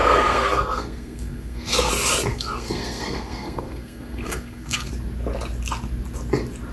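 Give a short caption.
Spaghetti being slurped and chewed.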